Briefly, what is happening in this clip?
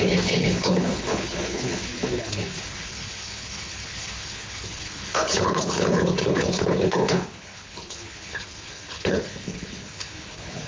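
Stir-frying in a wok: steady sizzling of food in hot oil.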